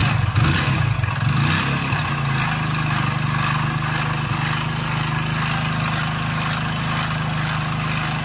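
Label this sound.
motorcycle engine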